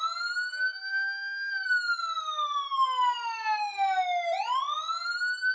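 Police siren wailing: its pitch rises, holds briefly, falls slowly over about three seconds, and starts rising again near the end.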